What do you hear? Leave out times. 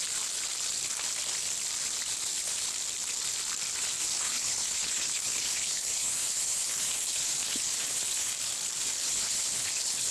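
Pieces of spotted snakehead fish frying in hot cooking oil in a large metal wok.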